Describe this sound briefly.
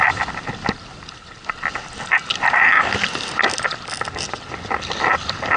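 Baitcasting reel's drag slipping in bursts of rapid clicking as a large hooked fish keeps taking line, even with the drag tightened. Wind and water noise underneath.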